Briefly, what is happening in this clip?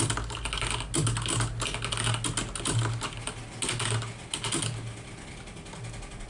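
Computer keyboard typing.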